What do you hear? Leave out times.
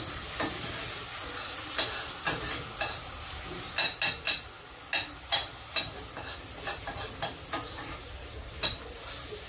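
Eggs and mushrooms sizzling in butter in a frying pan, a steady hiss.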